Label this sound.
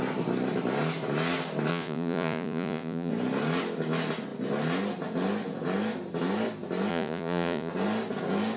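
car engine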